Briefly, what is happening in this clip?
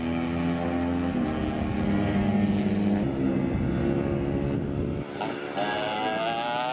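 Racing motorcycle engines revving hard as the bikes ride through corners, the pitch dropping and climbing with the throttle.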